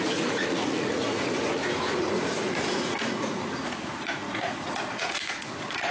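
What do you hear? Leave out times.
A steady rushing hiss.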